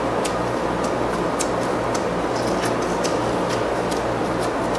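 Fingertips poking and pressing into clear slime covered in gold leaf foil, giving small sharp clicks and crackles, irregular, about two a second, over a faint steady hiss.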